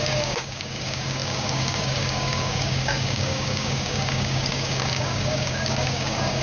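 Finely chopped garlic frying in hot oil with mustard and cumin seeds in a steel kadhai, being lightly browned: a steady sizzle with many small pops and crackles, and one sharp click about half a second in. A steady low hum runs beneath.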